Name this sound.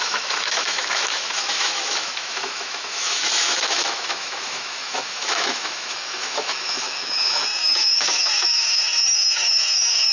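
insect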